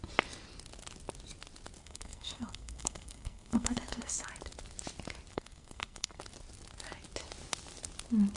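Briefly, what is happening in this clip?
A woman's soft, quiet murmurs, too faint for words.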